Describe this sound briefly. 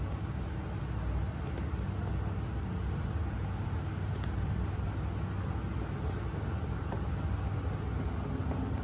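Steady low rumble of bakery machinery running, with a few faint light taps.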